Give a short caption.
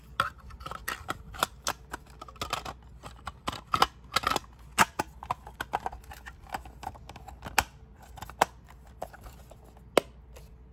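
Hard plastic clicks, taps and knocks from a Spectralert Classic fire alarm's plastic housing and parts being handled and pressed by hand.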